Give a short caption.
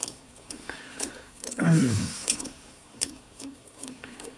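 Small metallic clicks and taps as terminal nuts and link wires are worked loose in the terminal box of a Brook Gryphon capacitor-start motor.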